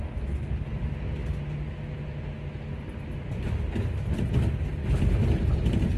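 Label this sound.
electric bus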